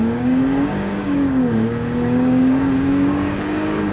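Mercedes SLK32 AMG's supercharged 3.2-litre V6, fitted with a 65 mm clutch-delete supercharger pulley, under hard acceleration, heard from inside the cabin. The engine note climbs in pitch and drops as the transmission shifts up about two seconds in and again near the end.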